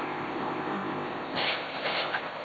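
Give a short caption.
Dennis Lance bus's Cummins 6CT six-cylinder diesel running at a steady note.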